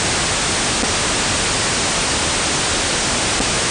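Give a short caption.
Loud, steady hiss like static or white noise, bright and unchanging throughout.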